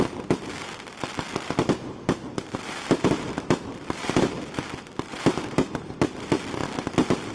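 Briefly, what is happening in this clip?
Aerial firework shells bursting in a continuous barrage.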